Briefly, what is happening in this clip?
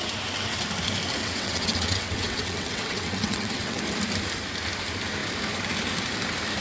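HO-scale model freight train running on the layout: a steady whir and rattle of the motor and wheels on the track, with a few sharp clicks.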